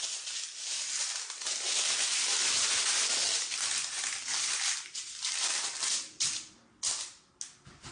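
Crinkling of small plastic bags of diamond painting drills as strips of them are handled and laid out, loudest in the first half, then breaking into a few shorter rustles.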